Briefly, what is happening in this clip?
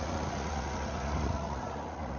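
Massey Ferguson 375 tractor's Perkins diesel engine running steadily while pulling a tilling implement through a flooded rice paddy.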